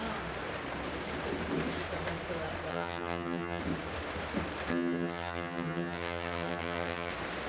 Barreiro, Puerto la Paloma, Departamento de Rocha, Uruguay - la paloma - raining
Heavy rain and some voices.